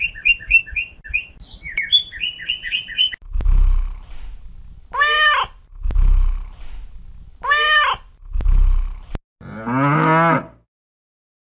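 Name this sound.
animals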